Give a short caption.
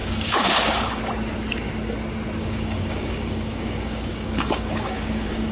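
A steady, high-pitched insect chorus, broken by a few sudden splashes of channel catfish taking floating feed pellets at the pond surface.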